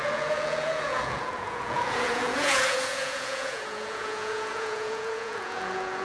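Ferrari 458 Italia's flat-plane-crank 4.5-litre V8 with an Fi Exhaust, a high-pitched engine note passing at speed, loudest about two and a half seconds in. Its pitch steps down several times as it shifts up through the gears and pulls away.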